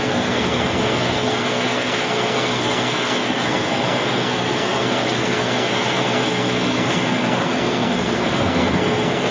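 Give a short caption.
Steady aircraft engine roar, unchanging in level throughout, with a faint steady hum in it.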